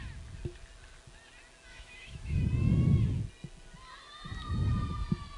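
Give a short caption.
Distant high-pitched voices of softball players and spectators calling out and chanting, several at once, over rumbles of wind on the microphone.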